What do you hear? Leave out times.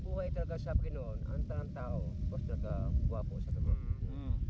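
Voices talking off and on over a steady low rumble of wind on the microphone in an open field.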